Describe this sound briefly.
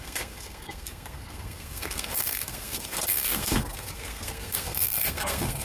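Pine swag stems rustling and crackling as hands twist and bind two bunches together.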